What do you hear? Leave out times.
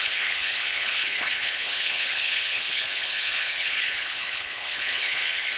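Piper Archer's four-cylinder Lycoming engine, propeller and airflow on short final, heard as a loud, steady rushing noise through a GoPro microphone.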